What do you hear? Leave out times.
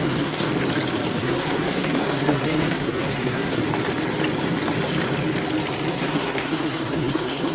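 Bathtub faucet running steadily into a filling tub, its stream falling onto a bubble bar held under it.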